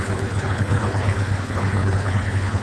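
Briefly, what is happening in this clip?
A motor running steadily: an even low hum over a constant rushing noise.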